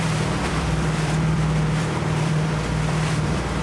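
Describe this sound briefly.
A fishing boat's engine running with a steady low hum, with wind on the microphone and the rush of water around the hull.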